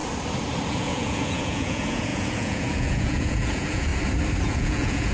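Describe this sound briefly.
Wind buffeting the microphone.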